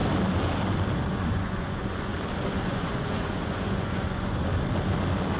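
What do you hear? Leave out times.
DJI Phantom quadcopter's four motors and propellers buzzing in flight, heard from the camera it carries; the pitch shifts up and down now and then as the motors adjust, with wind noise on the microphone.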